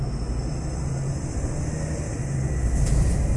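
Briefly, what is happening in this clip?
Volksbus 18.280 OT city bus engine running, heard from inside the passenger cabin as a steady low hum.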